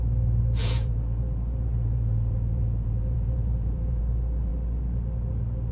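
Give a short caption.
Car-wash dryer blowers running on the other side of the closed bay door: a steady low hum heard from inside the car.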